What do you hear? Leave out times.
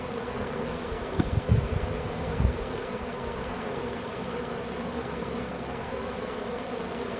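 A honeybee swarm buzzing, a steady dense hum.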